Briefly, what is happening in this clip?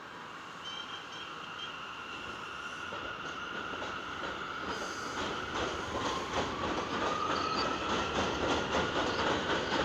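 Subway train pulling out on elevated track, growing louder as it gathers speed, with rapid clickety-clack of wheels over rail joints and a whine rising in pitch.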